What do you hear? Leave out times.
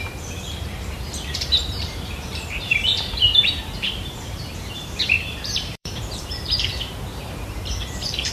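Many small birds chirping and twittering without pause, a dense chorus of short high calls over a low steady rumble.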